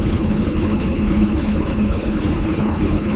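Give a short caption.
School bus engine idling steadily with a constant hum while the bus stands with its door open for children to board.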